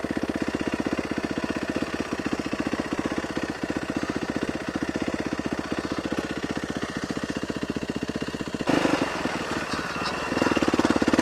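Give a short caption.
Yamaha WR450F's single-cylinder four-stroke engine running at low riding speed on a gravel track.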